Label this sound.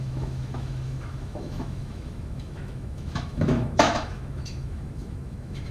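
knocks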